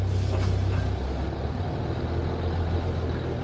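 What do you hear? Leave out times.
Small narrow-gauge diesel locomotive engine running steadily at low revs as it moves slowly past.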